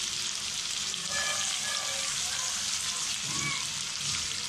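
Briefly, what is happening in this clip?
Hilsa fish and spiced onions sizzling steadily in mustard oil on a hot tawa.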